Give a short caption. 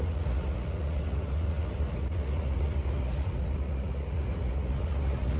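Bus engine and road noise heard from the front of the cabin while cruising on a highway: a loud, steady low rumble.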